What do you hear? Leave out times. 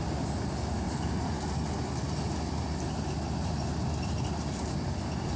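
Mahindra Balkar combine harvester running under load as it works through the crop: its engine and threshing machinery run steadily.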